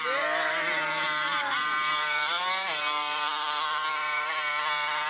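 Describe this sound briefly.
Small two-stroke gas engine of a 1/5-scale RC monster truck revving up and down as it plows through snow.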